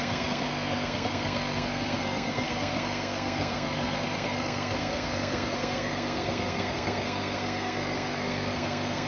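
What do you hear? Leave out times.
Rotary-barrel minigun firing at a very high rate.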